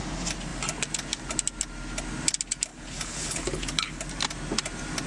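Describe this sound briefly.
Steady low cabin drone of a 2009 Mercedes-Benz SL63 AMG with its engine running, heard inside the car.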